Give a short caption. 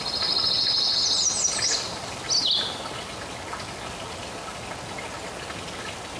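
Wild birds calling.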